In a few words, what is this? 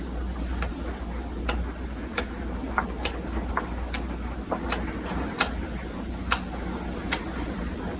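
book pages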